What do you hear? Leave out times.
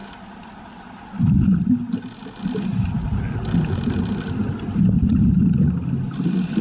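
Scuba diver breathing through a regulator underwater, heard through a sealed camera housing.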